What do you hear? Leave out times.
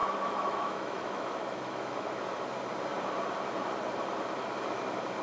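Light single-engine propeller plane's engine and propeller droning steadily, heard inside the cabin on final approach. Several short, high-pitched tone blips cut in at irregular moments.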